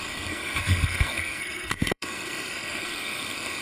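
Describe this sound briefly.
Steady rush of whitewater pouring over a river weir.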